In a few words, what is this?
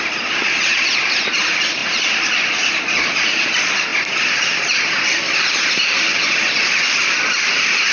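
bird flock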